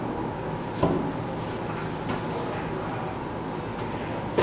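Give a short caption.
Steady background hum with a few scattered sharp knocks.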